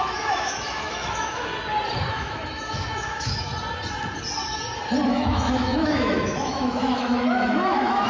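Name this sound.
basketball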